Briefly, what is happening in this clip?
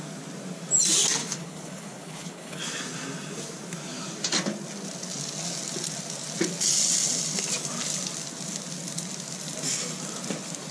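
Butter-basted Balmain bugs (slipper lobsters) sizzling on a barbecue grill.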